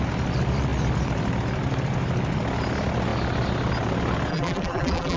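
Potez 25 biplane's piston engine and propeller droning steadily in flight, a deep, even hum with a noisy rush over it.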